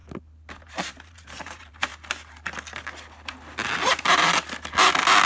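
Styrofoam packing insert being pulled out of a cardboard box: scattered scrapes and knocks at first, then a louder, continuous foam-on-cardboard scraping and rubbing from about three and a half seconds in.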